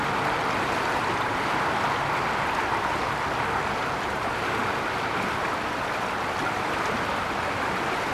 River flow and funeral bells in the distance.
Tech Note : Sony PCM-D100 internal microphones, wide position.